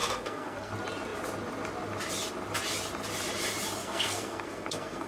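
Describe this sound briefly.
Steady hum of kitchen appliances.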